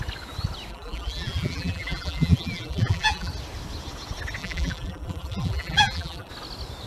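Eurasian coots calling: a stream of thin, high peeps with two sharper, louder calls about three and six seconds in, over an irregular low rumble.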